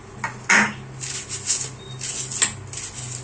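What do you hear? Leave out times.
Kitchen knife and small stainless steel cup: scattered light taps and clinks as tomato and onion are cut by hand and dropped into the cup.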